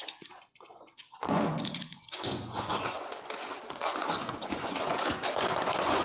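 Cardboard toy box being opened and its plastic-trayed makeup kit slid out: a sudden knock about a second in, then steady scraping and rustling of cardboard and plastic with many small clicks.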